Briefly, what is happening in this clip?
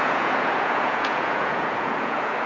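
Steady rushing street noise with a few faint clicks.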